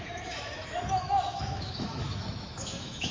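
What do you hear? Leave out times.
Basketball game sounds in an echoing gym: a ball bouncing on the hardwood floor, footsteps and indistinct shouting from players and spectators.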